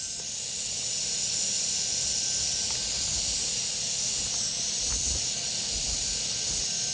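Hand-held hair dryer blowing steadily, a loud airy hiss with a faint whine, warming the vinyl seat cover to keep it soft and pliable; it cuts off suddenly near the end.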